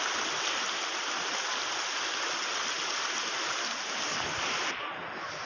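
Shallow, fast river rushing over and around boulders: a steady, loud rush of water. About four and a half seconds in, the highest part of the hiss drops away abruptly.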